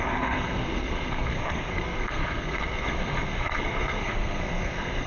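Handling rumble and rustle from a chest-mounted camera while walking with a fishing rod, with a few light clicks in the second half.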